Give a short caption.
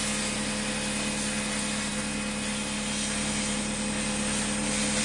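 CNC plasma cutter torch cutting through sheet metal: a steady hiss of the plasma arc, unbroken and even, over a steady low hum.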